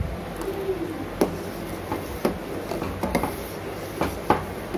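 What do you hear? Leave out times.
Steel ladle stirring milk in a stainless steel pot, clinking and scraping against the pot's sides and bottom in irregular light clicks.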